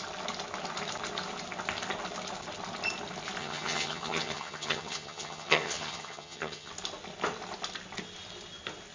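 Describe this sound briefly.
Thick vegetable sambar boiling in a pan.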